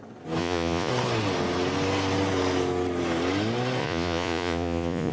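Snowmobile engine revving, starting abruptly about half a second in, its pitch rising and falling twice.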